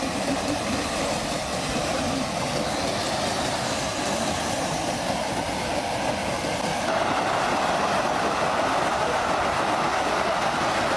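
Dense, continuous splashing of a mass of small fish thrashing at the water's surface inside a beach seine net being hauled into the shallows. It gets louder and fuller about six and a half seconds in.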